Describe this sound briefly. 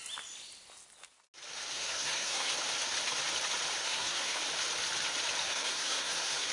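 Small mountain-stream waterfall a few metres high, splashing steadily into its pool.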